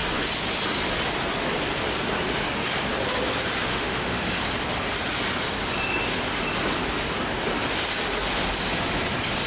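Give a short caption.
Empty Norfolk Southern coal cars rolling past close by: a steady rumble of steel wheels on rail, with scattered clicks as the wheels cross the rail joints.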